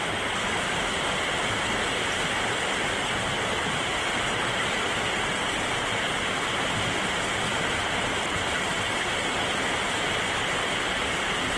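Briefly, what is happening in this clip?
Whitewater rapid rushing steadily close by, a constant loud wash of water.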